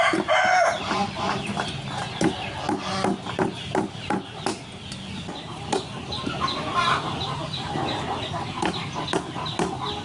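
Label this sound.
chopping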